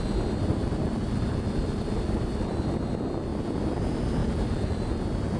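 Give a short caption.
Quadcopter's brushless motors and propellers running steadily, heard from its own onboard camera, their pitch stepping up and down with the throttle over a constant rush of wind noise.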